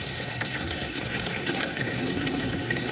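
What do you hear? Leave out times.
Aquarium aeration: water bubbling and fizzing steadily as a stream of air bubbles rises through the tank, over a low steady hum.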